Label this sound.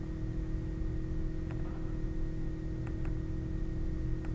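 keyboard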